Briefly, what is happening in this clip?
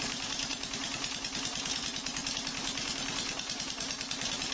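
Petter diesel engine running steadily at constant speed on straight jatropha oil, with a fast, even beat of firing strokes and a steady hum.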